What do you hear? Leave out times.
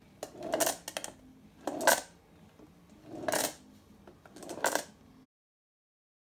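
Paint-coated marbles rolling and clattering inside a cardboard shoebox as it is tipped side to side.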